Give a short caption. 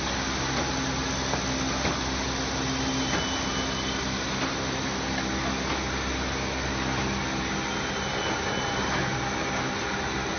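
Single-facer corrugated paperboard production line running steadily: a dense, even machine noise with several steady low hums.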